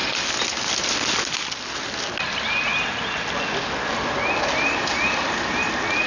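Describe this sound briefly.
Mountain bikes rolling past on a dry dirt trail covered in fallen leaves: tyres crackling and crunching over leaves and grit.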